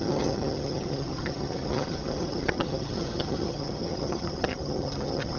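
Aluminium wok of soft-shelled turtle pieces boiling hard: a steady bubbling rumble with scattered short pops and clicks, and a wooden spatula stirring in the pan later on. A constant high insect drone, like crickets, runs under it.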